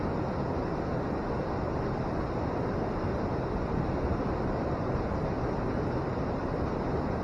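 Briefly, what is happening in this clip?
River water pouring over a weir and churning in the white water below it: a steady, unbroken roar with most of its weight in the low and middle range.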